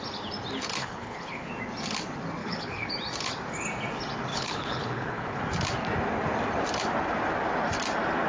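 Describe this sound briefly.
Birds chirping over steady outdoor background noise.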